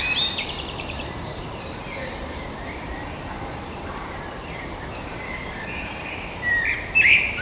Beckerbruch Park, Georgenallee, Dessau-Roßlau, Germany - Birds chirping
Birds chirping on a lazy spring afternoon, at this natural getaway from the small city of Dessau. Recorded on Roland R-05.